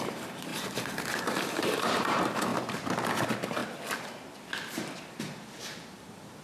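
Paintbrush scrubbing and scraping on a stretched canvas at an easel, with rustling from the gloved hand: a dense run of small scratchy scrapes and clicks. Two sharper ticks come about two seconds in, and the sounds thin out over the last couple of seconds.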